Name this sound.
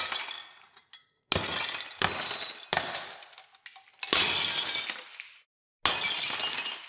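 breaking glass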